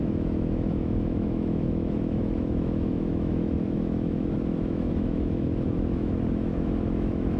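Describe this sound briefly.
Yamaha WR250R's single-cylinder engine running at a steady cruising speed, heard from on board the bike.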